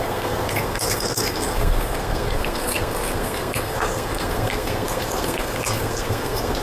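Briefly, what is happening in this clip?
A cat eating raw tuna: irregular wet clicks, licks and chewing smacks as it laps and chews the chunks.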